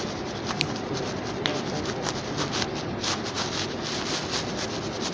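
Irregular scratchy rubbing and scraping strokes, like a pen on paper or something rubbing close to the microphone, with two sharp ticks about a half and one and a half seconds in.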